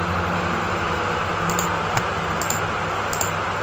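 Computer mouse clicking repeatedly, often in quick pairs, starting about one and a half seconds in, over a steady low hum.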